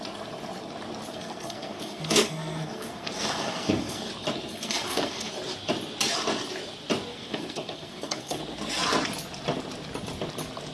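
Thick vegetable curry simmering in an aluminium kadai on a gas burner, with a metal spatula stirring it and knocking and scraping against the pan several times.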